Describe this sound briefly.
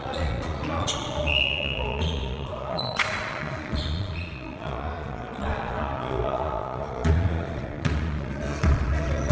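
Basketball game on a hardwood gym floor: the ball bouncing and players' footsteps, with scattered calls and shouts from the players, echoing in the large hall.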